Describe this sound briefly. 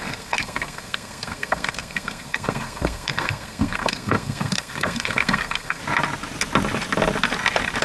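Underwater sound heard through a submerged GoPro's waterproof housing: a muffled wash of water noise with many small, irregular clicks and ticks throughout.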